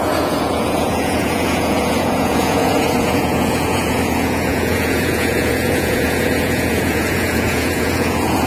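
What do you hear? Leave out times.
Tractor-driven Santosh soybean thresher (haler) running under load as soybean plants are fed into its hopper: a steady, loud, dense mechanical noise from the threshing drum and fan over the tractor engine's low hum.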